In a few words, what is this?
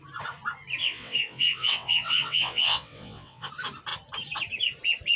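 duckling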